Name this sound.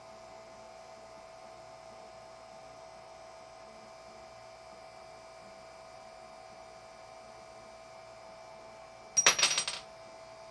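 metal clatter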